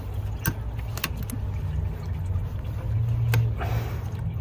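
Sharp metallic clicks of hose-clamp pliers working spring clamps on rubber coolant hoses at a transmission cooler: two about half a second apart near the start, then another a few seconds later. Under them runs a low steady rumble.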